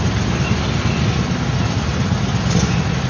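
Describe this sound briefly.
Motorcycle engines idling and running nearby, a steady low rumble with no break.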